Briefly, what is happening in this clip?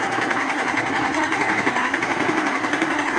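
Embroidery machine with a dual sequin device running at speed, stitching sequins onto fabric.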